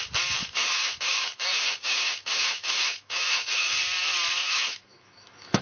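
Electric lock pick gun buzzing in about ten short bursts and then one longer run as it rattles the pins of a brass euro cylinder to pick it. It is noisy, each burst starting with a brief rising whine, and it stops about five seconds in.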